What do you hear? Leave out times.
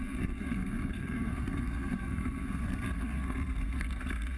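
Wind buffeting an action camera's microphone over the steady noise of mountain bike tyres rolling on a gravel track.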